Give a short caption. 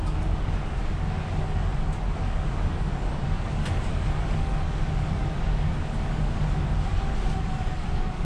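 Isuzu Erga city bus heard from the driver's cab while driving on a wet road: steady low engine and drivetrain rumble with tyre hiss, and a faint steady whine above it.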